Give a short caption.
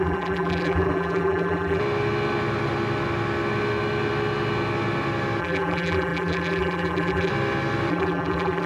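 Speedboat engine running steadily under way, a loud, even drone heard from inside the boat's cabin.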